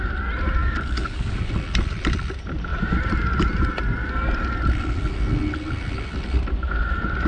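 Mountain bike rolling over a rough dirt trail: tyres rumbling and the bike rattling and knocking over bumps, with wind buffeting the microphone. A steady high buzz comes and goes a few times.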